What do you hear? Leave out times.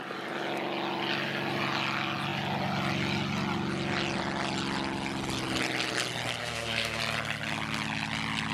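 Light propeller airplane engine droning as the plane passes.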